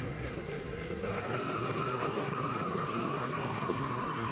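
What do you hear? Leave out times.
Steady rushing of a propane torch flame singeing the hair off a hog carcass.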